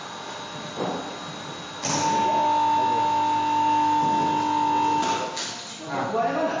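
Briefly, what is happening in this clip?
Small three-phase induction motor switched on with a click and running with a steady electric hum and whine.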